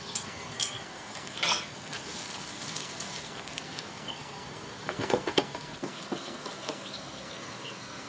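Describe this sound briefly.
A screwdriver working the screws out of a twin-tub washing machine's plastic base: scattered clicks, knocks and scrapes of the tool and the plastic. Small birds chirp throughout.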